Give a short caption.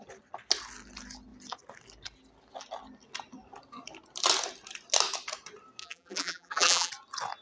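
A person breaking and biting crisp fried papad close to a lapel microphone.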